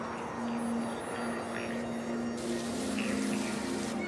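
Water from a public fountain splashing as a steady rushing hiss, which turns brighter and hissier about two and a half seconds in.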